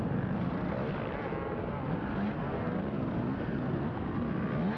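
Enduro dirt-bike engines revving hard, the pitch rising and falling as the bikes climb through the gully one after another.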